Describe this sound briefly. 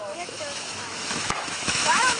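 Backyard fireworks: a few sharp pops.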